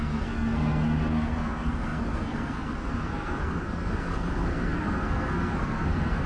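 City street traffic noise, with a motor vehicle's low engine hum that swells about half a second in and then fades back into the steady traffic.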